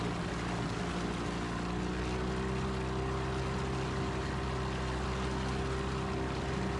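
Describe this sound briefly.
1999 Mercury 25 hp two-stroke outboard running steadily at low speed.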